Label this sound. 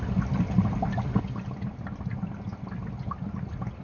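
aquarium water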